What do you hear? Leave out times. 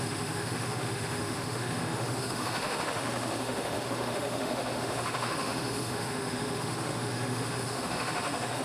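Small benchtop drill press, laid on its side as a makeshift lathe, running while a hand chisel cuts a spinning wooden wheel round: a steady motor hum under loud, continuous cutting noise.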